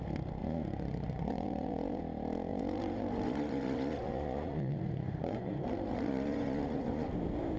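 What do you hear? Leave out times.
Motocross bike engine at full race effort, heard from the rider's helmet camera, revving up and dropping back over and over as he accelerates, shifts and brakes for turns and jumps.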